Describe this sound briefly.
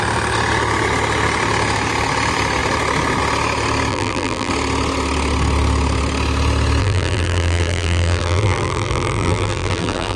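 Swaraj 744 FE tractor's three-cylinder diesel engine running steadily, its pitch wavering slightly as it goes.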